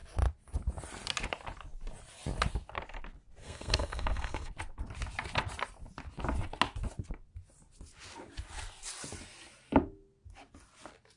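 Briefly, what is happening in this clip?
Crinkly magazine pages being turned quickly one after another, each turn a sharp crinkling flip of the paper.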